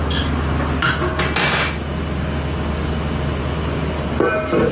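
Kitchen dishes and utensils clattering: a few knocks and a short rattle in the first two seconds, then two ringing metallic clinks near the end, over a steady low hum.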